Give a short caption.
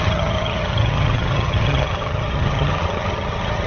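Kohler gas engine of a Toro TX427 stand-on mini skid steer running steadily at the operator's platform, its pitch wavering slightly now and then as the machine is worked.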